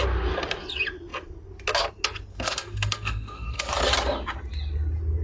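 Metal roasting pan, covered with a second pan, pushed into a wood-fired clay oven with a metal rod: a run of sharp metallic clinks and scraping rasps as metal slides and knocks on the oven floor, the longest scrapes about one and a half, two and a half and three and a half seconds in.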